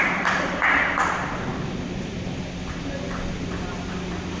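Table tennis ball bouncing on a hard surface, sharp clicks about 0.4 s apart, four of them, stopping a little over a second in. A few faint ticks follow.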